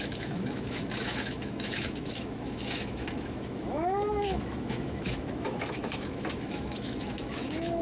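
Domestic cat meowing: one drawn-out meow that rises and falls in pitch about four seconds in, and another that starts near the end. Light clicks and rustles of handling come before the first meow.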